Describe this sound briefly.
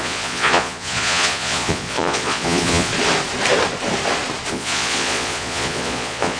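Large cardboard shipping box being handled and opened: a long stretch of cardboard scraping and rustling.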